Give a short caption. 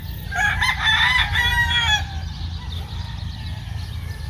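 Gamefowl roosters crowing.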